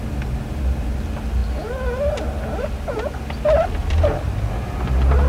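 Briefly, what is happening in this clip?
Car running along a street, heard from inside, with a steady low rumble from the engine and road.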